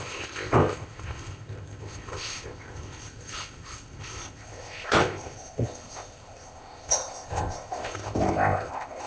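Two year-old Kangal dogs play-fighting: scuffling with short sounds from the dogs. Two sharp, loud sounds stand out, about half a second in and about four and a half seconds in, and a busier run of shorter sounds follows near the end.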